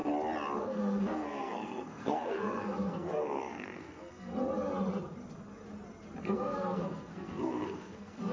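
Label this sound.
leopard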